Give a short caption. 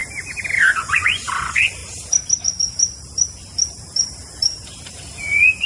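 Birds calling outdoors.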